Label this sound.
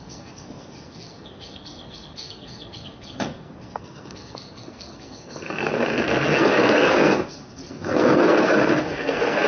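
model train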